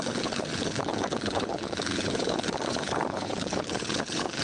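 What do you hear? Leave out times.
Side-by-side UTV engine running steadily under load as the machine crawls up a steep, rocky gully, with a rough, crackly noise over it.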